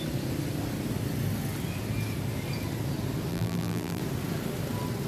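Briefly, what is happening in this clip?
The tail of the SE8 diesel-hauled passenger train clatters over the level crossing.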